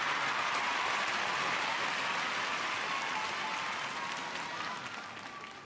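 Large arena audience applauding, the clapping dying away gradually until it has almost stopped near the end.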